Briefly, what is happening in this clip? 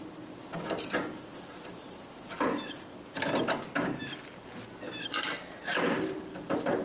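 Long steel pry bar levering a front coil spring out of its lower control arm on a 1966 Pontiac LeMans: scattered scraping and metal-on-metal knocks as the bar shifts against the spring and arm.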